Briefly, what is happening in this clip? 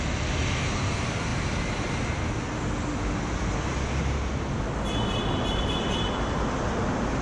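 Steady highway traffic noise under an overpass: a continuous rumble of passing cars and trucks.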